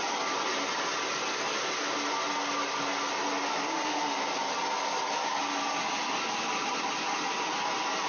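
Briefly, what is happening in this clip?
Handheld hair dryer blowing steadily throughout, its motor hum wavering in pitch now and then.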